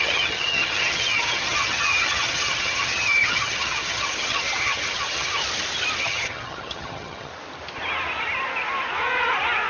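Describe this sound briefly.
River water running over a shallow rocky bed.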